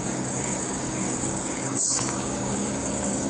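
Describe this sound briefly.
Steady high-pitched drone of insects.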